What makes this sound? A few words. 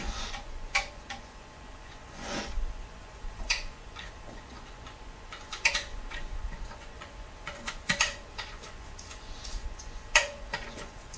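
torque wrench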